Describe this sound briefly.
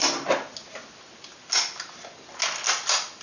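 A Leica M7 film camera being handled: a brief rustle as it is lifted out of a pile of straps.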